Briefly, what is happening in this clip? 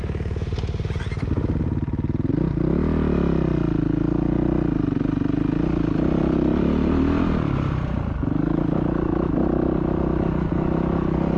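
Dirt bike engine running hard.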